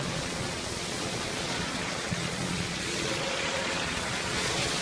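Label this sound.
hiss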